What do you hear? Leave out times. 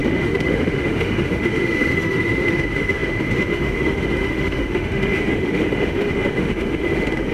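HH-60 Pave Hawk helicopter hovering, heard from its open cabin door: the twin turboshaft engines and rotor make a loud, steady noise with a constant high whine over it.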